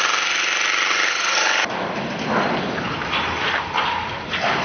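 Handheld electric demolition hammers chiselling up floor tiles, a dense hammering noise that stops sharply about two seconds in and gives way to a lower, uneven rumble.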